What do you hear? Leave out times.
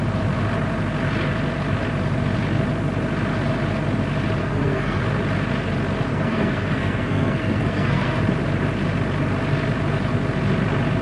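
Steady launch-pad ambience beside a fueled Soyuz rocket: a continuous low rumbling hiss with a steady mid-pitched hum from pad equipment.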